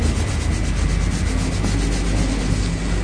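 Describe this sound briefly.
Colored pencil scratching on paper in rapid back-and-forth shading strokes, faint.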